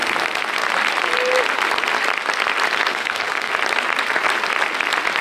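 Audience applauding, dense steady clapping at the end of a stage show.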